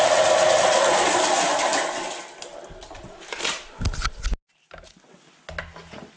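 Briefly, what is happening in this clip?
Electric Eel Model C sectional drain-cleaning machine running, its motor spinning the cable into a clogged kitchen and laundry drain line.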